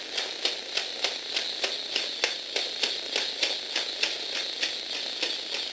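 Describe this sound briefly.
Lego Technic four-legged walking robot.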